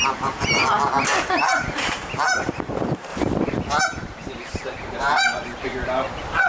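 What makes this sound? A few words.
goose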